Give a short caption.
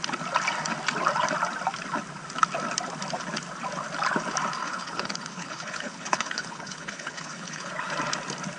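Water moving around a camera held underwater: a muffled, steady gurgling and sloshing dotted with many small clicks.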